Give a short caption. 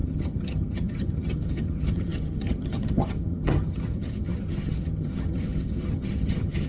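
Hands pressing and rolling bread dough on a silicone baking mat.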